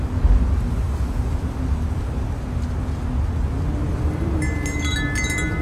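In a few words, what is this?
chimes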